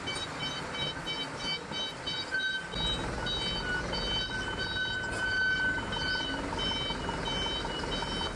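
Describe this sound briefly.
Mitsubishi Canter light truck's diesel engine running as the truck reverses, with its reversing alarm sounding short repeated beeping tones at several pitches.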